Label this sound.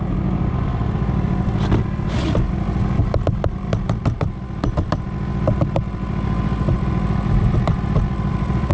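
hammer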